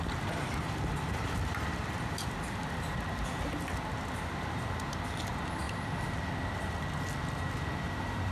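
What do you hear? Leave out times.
Steady low rumble of street traffic, with a few faint light clicks over it.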